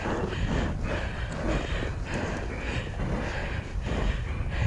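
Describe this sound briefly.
Retired racehorse's hooves striking the ground in a steady running rhythm, with wind buffeting the microphone.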